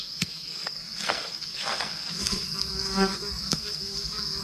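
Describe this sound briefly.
A steady, high-pitched insect chorus, with scattered rustles and snaps of lettuce leaves being picked by hand.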